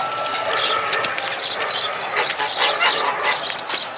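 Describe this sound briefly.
Domestic geese honking in repeated bouts of rapid calls.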